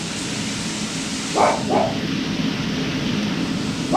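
Three short barks or yips from a small dog, two close together about one and a half seconds in and one near the end, over a steady hiss.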